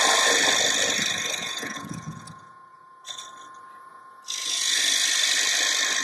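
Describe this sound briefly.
A turning gouge cutting into a small block of wood spinning on a lathe, deepening a hollow.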